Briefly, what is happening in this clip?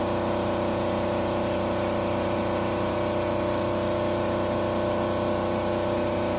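Haas VF-2 CNC vertical machining centre milling a part under flood coolant: the spindle and cutter give a steady multi-toned running sound over the hiss of coolant spray.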